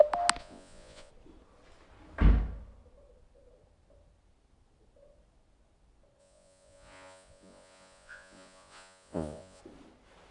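A sharp click with a short ring just after the start, then a loud dull thunk about two and a half seconds in, and a softer thump near the end.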